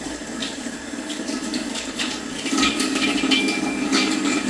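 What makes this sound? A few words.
water tap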